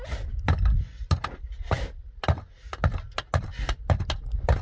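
A regular series of sharp knocks, hard objects striking one another about every half-second.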